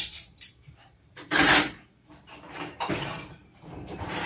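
Cutlery and dishes clinking and clattering as they are loaded into a dishwasher's racks, in several separate clatters.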